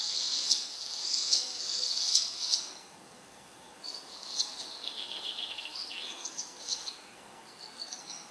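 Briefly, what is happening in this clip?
Songbirds singing.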